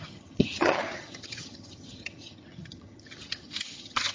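Palm-fibre rope being hauled tight around a bundle of dry reeds: a knock and a sharp rustle of rope dragging over reed about a second in, then scattered crackles and creaks as the lashing is cinched.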